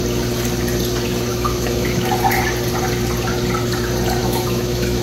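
Water in a large aquarium bubbling and trickling at the surface, with small scattered drips, over a steady hum from the tank's pumps.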